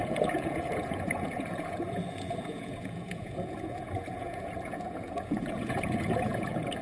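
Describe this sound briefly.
Underwater sound of a scuba diver breathing through a regulator.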